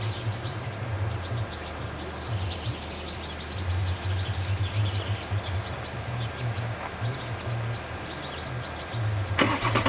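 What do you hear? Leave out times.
Car engine idling at the closed crossing, a low, wavering rumble.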